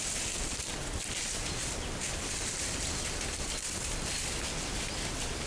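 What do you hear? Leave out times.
Young red foxes scuffling and playing on the forest floor, their feet rustling and crackling in dry leaf litter and twigs in irregular bursts, over the steady hiss of a trail camera's microphone.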